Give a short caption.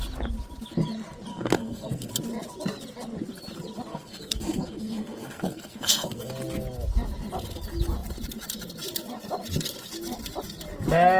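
Livestock bleating.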